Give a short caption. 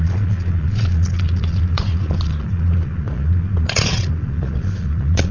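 Soft squishing of a meat-and-rice filling being pressed by hand into hollowed eggplants.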